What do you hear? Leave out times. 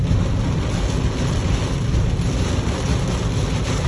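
Heavy rain on a 2021 Mitsubishi Mirage's roof and windshield, heard from inside the cabin while driving, over a steady low road rumble and the noise of its Vredestein Quatrac tyres on the wet road.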